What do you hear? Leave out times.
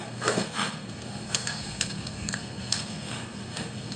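Hard plastic toys, a toy tea cup and a plastic bowling pin, knocking and clicking together as a toddler handles them.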